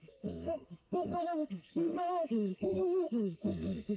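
Chimpanzee hooting: a loud series of hoots, each rising and falling in pitch, coming quicker near the end.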